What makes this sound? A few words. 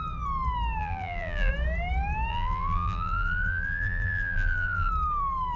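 siren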